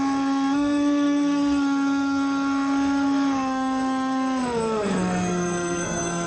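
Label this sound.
model airplane motor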